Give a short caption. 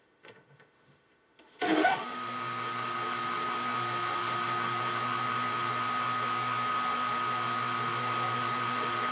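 Milling machine spindle motor switched on with a sharp clunk, running with a steady hum and high whine while drilling holes in a steel flywheel blank.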